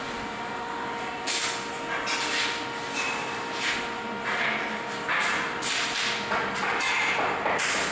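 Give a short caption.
Metalwork on a steel stair railing.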